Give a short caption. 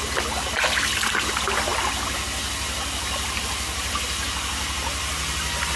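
Shallow ditch water splashing and sloshing as hands grope along the bottom.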